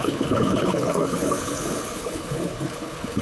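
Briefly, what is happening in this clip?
A scuba diver's exhaled bubbles rushing out of the regulator, heard underwater.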